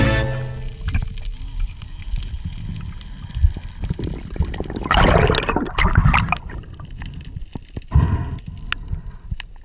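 Water noise on a diver's camera: a low underwater rumble with scattered clicks, then a loud splashing rush about five seconds in as the camera breaks the surface, and a shorter splash about three seconds later.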